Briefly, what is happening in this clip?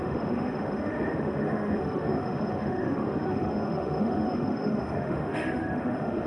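Light-rail tram running, heard from inside the car.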